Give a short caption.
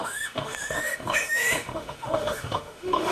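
Newborn piglets squealing and grunting as they jostle at the sow's teats.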